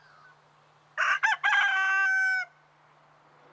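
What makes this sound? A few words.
rooster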